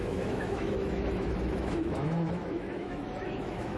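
A steady low rumble from a long, moving escalator, with the murmur of people's voices over it.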